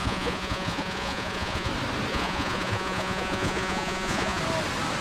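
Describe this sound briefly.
Whitewater rapids of a swollen, muddy river rushing steadily over rock ledges.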